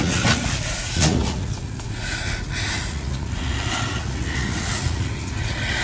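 Portable generator's small engine started with its electric key start, then running with a steady low drone.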